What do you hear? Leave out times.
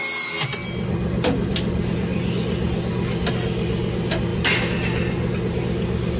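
Hand-held pneumatic tool running on sheet metal, a steady mechanical drone.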